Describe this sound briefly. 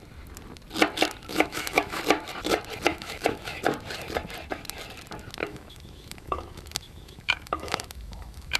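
Folding knife cutting food on a wooden cutting board.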